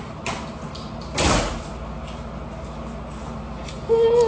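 A single loud thump about one and a half seconds in, over a steady low hum. Near the end a girl's voice holds a short, wavering hummed note.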